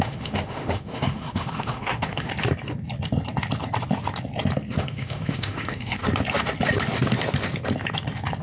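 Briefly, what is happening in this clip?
A bulldog eating chicken and rice from a plastic tub: a dense, irregular run of wet chewing and smacking with many sharp clicks and knocks.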